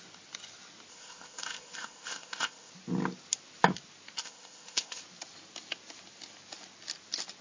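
Precision screwdriver turning out the small screws that hold a circuit board in a plastic power bank case: scattered faint clicks and scrapes, with two louder knocks near the middle.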